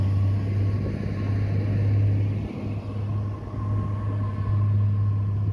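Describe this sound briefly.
TER regional multiple-unit trains passing close by at speed.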